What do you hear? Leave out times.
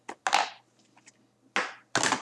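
Objects being handled and set down close to the microphone.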